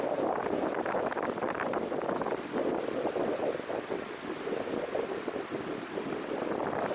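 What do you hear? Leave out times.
Wind buffeting the camera's microphone in uneven gusts.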